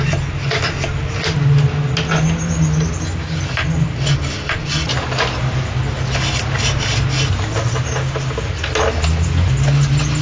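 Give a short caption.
Irregular small clicks and taps of metal levers and wooden parts being handled and fitted on a reed organ's keyboard-end linkage, over a low steady hum.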